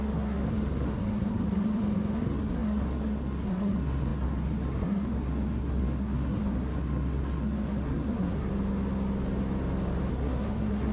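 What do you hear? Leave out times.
Steady drone of a vintage transport plane's piston engines and propellers, heard inside the bare-metal cabin, holding one even pitch throughout.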